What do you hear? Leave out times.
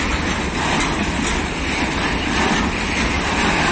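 Train running past on the rails: steady wheel noise with many small clicks of the wheels over the track.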